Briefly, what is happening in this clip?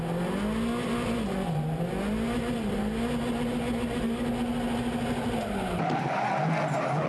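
Drift cars at full throttle.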